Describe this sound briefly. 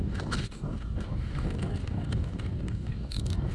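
Baitcasting reel being cranked hard to reel in a hooked fish: a quick run of rattling reel clicks over heavy wind rumble and rod handling on the microphone.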